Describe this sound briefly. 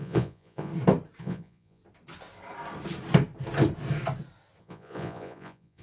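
A CNY E900 embroidery machine being handled on a wooden workbench: irregular knocks, clicks and rubbing as its plastic parts are slid and fitted.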